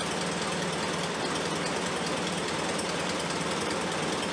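Triumph Spitfire four-cylinder engine on twin SU carburettors idling steadily at about 1,000 rpm, freshly started and warming up.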